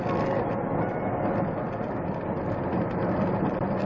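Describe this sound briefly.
Steady road noise inside a vehicle driving at highway speed: a constant drone of engine and tyres with a faint steady hum running through it.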